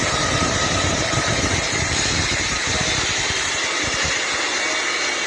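Heavy rain and gale-force wind in a steady hiss, with wind rumbling on the microphone that drops away about four seconds in.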